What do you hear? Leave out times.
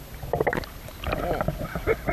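Swimming-pool water splashing and lapping right at the microphone, with a swimmer's strokes.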